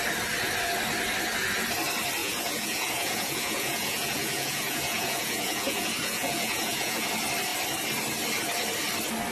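Band sawmill machinery running, a steady even mechanical noise with a faint whine that fades out about one and a half seconds in.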